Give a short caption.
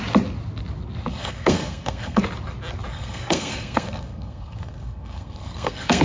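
Jib board knocking against a low practice rail box as it is popped onto it and landed.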